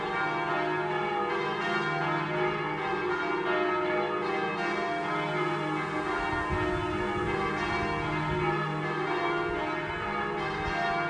Carlisle Cathedral, Abbey St, Carlisle, UK - Bells of Carlisle Cathedral
Bells of Carlisle Cathedral, wind in nearby trees, some slight wind distortion on the microphone, people passing and chatting. Recorded with members of Prism Arts.
Cumbria, England, United Kingdom, 27 June 2022, 11:40